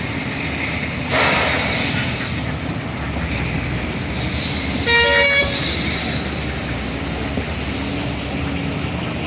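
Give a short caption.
A flock of domestic ducks, many of them Indian runners, quacking and calling on and off over the sound of the water.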